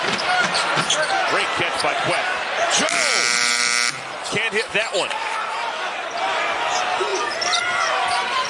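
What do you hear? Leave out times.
Arena sound of a college basketball game in play: a ball dribbling on hardwood, sneakers squeaking and crowd noise.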